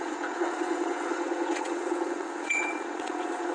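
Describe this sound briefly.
JCB 3DX backhoe loader's diesel engine running steadily while the backhoe arm digs soil, with sharp irregular knocks and clatter from the bucket and boom.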